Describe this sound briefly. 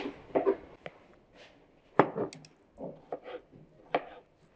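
Food-preparation sounds on a wooden cutting board.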